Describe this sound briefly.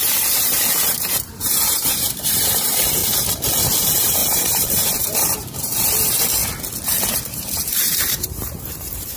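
Aluminium foil crinkling and crackling in irregular spurts as it is folded and crimped shut around a food parcel.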